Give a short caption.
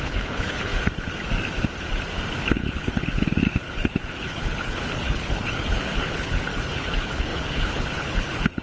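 Steady rush of a shallow river flowing over gravel, with some wind on the microphone.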